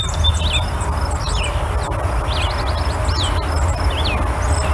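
Birds singing and chirping: many short whistled notes that swoop up and down, several a second, over a steady low rumble.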